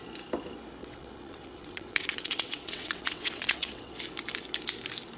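Maggi bouillon cubes crumbled between fingers over a plastic bowl of sliced vegetables: a run of small dry crackles, thickest in the middle, as the crumbs fall in. A steady low hum lies underneath.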